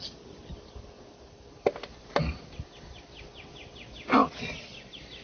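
A few sharp knocks and clunks from pipe and fittings being handled, the loudest about four seconds in. Behind them, from about halfway through, runs a rapid chirping of about five short falling chirps a second.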